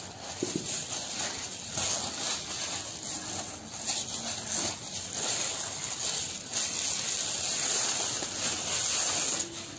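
Plastic cling wrap crinkling and rustling as gloved hands stretch it and press it down around the rim of a glass bowl, in irregular bursts that stop suddenly near the end.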